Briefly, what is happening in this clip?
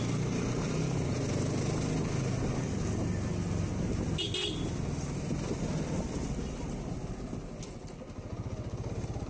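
Motorcycle engine running at low road speed.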